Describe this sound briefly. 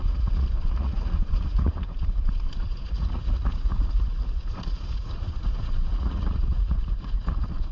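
Bicycle tyres rolling over a leaf-covered dirt track with wind buffeting the microphone, a steady low rumble with occasional knocks and rattles as the bike goes over bumps.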